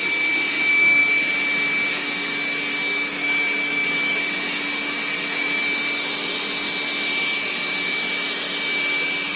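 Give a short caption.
Dreametech D10 Plus robot vacuum running over a rug, its suction motor giving a steady rushing noise with a constant high-pitched whine on top, while it picks up hair and sand debris.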